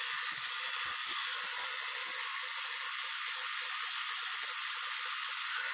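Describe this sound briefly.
Rotating electric toothbrush running steadily in the mouth, its motor buzz mixed with the hiss of bristles scrubbing the teeth.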